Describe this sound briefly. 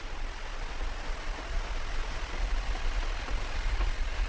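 Moving car heard from a camera held out of its window: a steady deep rumble of wind buffeting the microphone over the car's road and engine noise.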